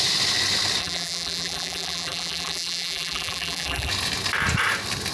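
Blended chilli paste sizzling in hot oil with sliced garlic and shallots in a steel wok, the frying hiss swelling about halfway through and then slowly dying down. Two short louder noises come near the end.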